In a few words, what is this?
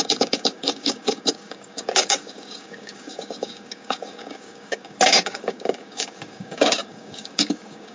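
knife chopping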